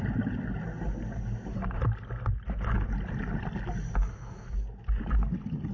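Scuba diver's regulator breathing heard through an underwater camera: a muffled rush and gurgle of exhaled bubbles, heaviest at the start, with scattered clicks later on.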